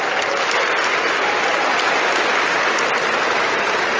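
A large banquet audience applauding steadily.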